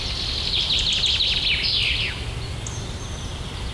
Reinhardswald, Deutschland, birds and airplanes - birds and airplanes
Fuldatal, Germany, 27 May